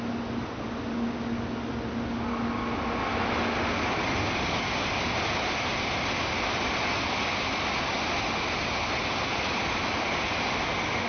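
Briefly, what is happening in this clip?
Shinkansen bullet train running past the platform: a steady hum.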